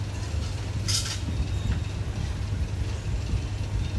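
A steady low mechanical hum, with one short burst of hiss about a second in.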